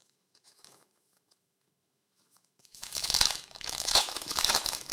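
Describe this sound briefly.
Foil wrapper of a 2021-22 Revolution basketball trading-card pack being torn open and crinkled in the hands.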